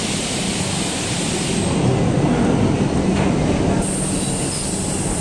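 Vande Bharat Express electric multiple unit rolling along the platform, a steady loud rumble of wheels on rails with a high, thin whine over it.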